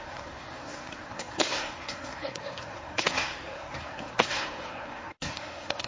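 Pneumatic roofing nailers firing on a shingle roof. The sharp snaps come at irregular intervals, three of them louder than the fainter clicks in between. The sound drops out briefly near the end.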